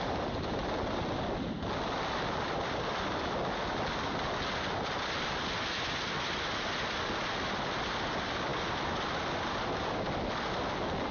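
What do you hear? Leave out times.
Mascletà firecrackers, masclets and strings of petards, exploding in a dense, unbroken barrage of rapid bangs.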